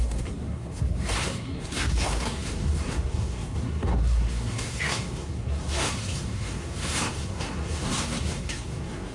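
Handling noise from a freshly assembled mountain bicycle: short light knocks and clicks about once a second, some with a brief rattle.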